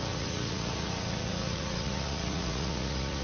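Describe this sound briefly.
Steady hiss with a low electrical hum from an old VHS recording, with no program sound; the tape is in poor condition.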